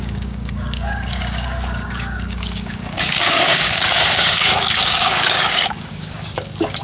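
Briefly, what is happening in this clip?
Water sloshing and splashing in a plastic basin as hands scrub and wash cut snake meat.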